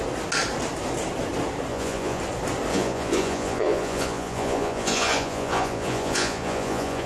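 A metal utensil clinking and scraping against a large metal wok as rice noodles and vegetables are tossed: about seven irregular sharp clinks, with a short scrape a little past the middle, over a steady low background hiss.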